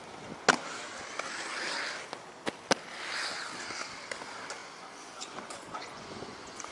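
Inline skate wheels rolling on smooth concrete, a hiss that swells and fades as the skater rides the transitions, with a few sharp clacks against the concrete, the loudest about half a second in and twice around two and a half seconds in.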